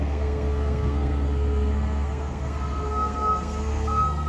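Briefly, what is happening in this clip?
Caterpillar M322D MH wheeled material handler's diesel engine running.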